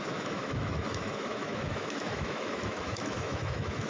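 Steady background rumble and hiss, with a few small clicks and rustles from fingers working the tape-covered video cable connector onto the back of a laptop LCD panel.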